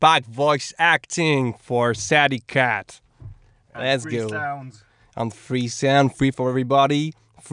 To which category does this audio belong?
Speech > Solo speech